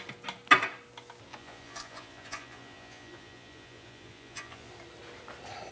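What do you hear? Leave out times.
Steel exhaust springs being stretched with a rod-type spring puller and hooked onto a turbo exhaust inlet pipe. The metal scrapes and rattles.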